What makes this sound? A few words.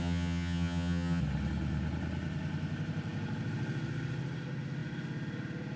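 car engine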